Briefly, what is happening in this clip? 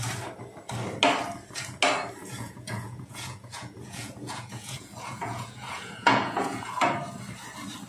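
Wooden spatula scraping and stirring granulated sugar in a stainless steel pan as the sugar melts to caramel.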